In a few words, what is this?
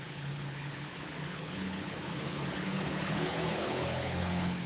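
rumble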